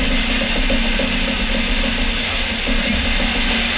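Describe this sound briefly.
Echoing indoor pool-hall noise: a steady wash of swimmers' splashing and crowd voices.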